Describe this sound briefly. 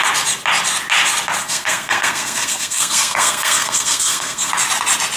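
Chalk writing on a blackboard: an irregular run of short scratchy strokes and sharp taps as letters are written.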